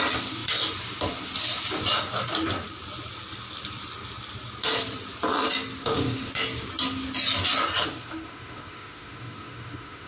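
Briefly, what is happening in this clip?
Metal spoon scraping and stirring prawn masala in a hot kadai.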